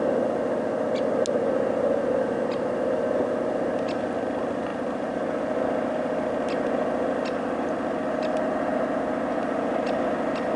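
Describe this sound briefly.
Diesel locomotive hauling a freight train of tank wagons.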